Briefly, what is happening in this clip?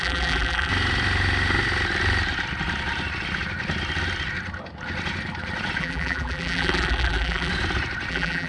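Gammill Statler longarm quilting machine stitching an all-over pattern.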